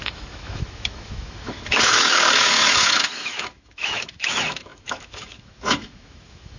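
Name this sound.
impact wrench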